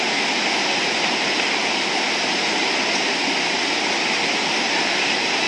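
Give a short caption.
River rapids rushing over rocks close by: a steady, even wash of water noise that does not let up.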